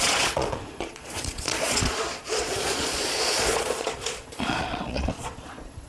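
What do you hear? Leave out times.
Cardboard box and plastic packaging being handled and opened: irregular rustling and crinkling with small knocks as a rolled canvas and a plastic bag of tools are pulled out and laid down.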